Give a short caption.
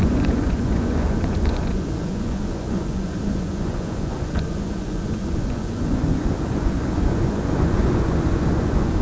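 Wind buffeting the microphone of a moving camera.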